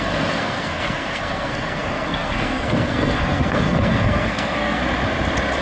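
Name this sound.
car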